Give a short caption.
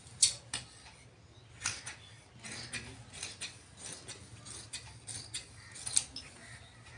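Large tailoring scissors cutting through folded cotton fabric on a hard floor: a run of irregular snips and crisp scraping cuts.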